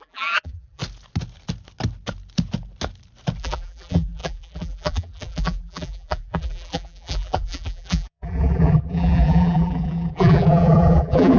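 Brief high wavering calls at the start. Then a quick run of short, sharp sounds, about three a second, for several seconds. The loudest part is a tiger's deep, rough growling from about seven and a half seconds in, with two loud calls near the end.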